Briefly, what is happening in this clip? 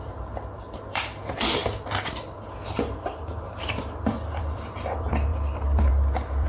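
Cardboard packaging being handled and opened by hand: scattered scrapes, taps and small clicks as the box and its inner tray slide apart.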